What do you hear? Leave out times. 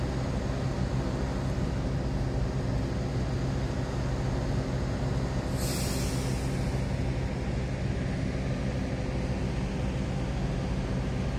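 Diesel engine of a standing train running at idle with a steady low hum.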